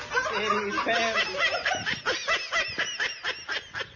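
A person laughing hard, a quick run of short 'ha' sounds about five a second.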